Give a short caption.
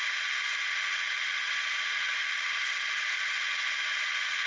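Milling machine spindle running a shop-made fly-cutter.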